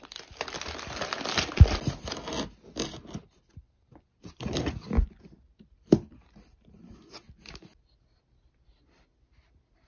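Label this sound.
plastic packaging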